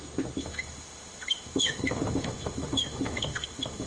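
Dry-erase marker writing on a whiteboard: light taps and scratches of the strokes, then a quick run of short, high squeaks from about one and a half seconds in.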